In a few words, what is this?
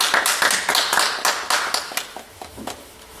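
applause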